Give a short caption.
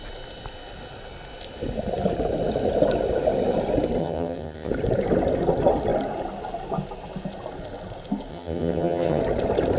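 Scuba diver breathing through a regulator underwater.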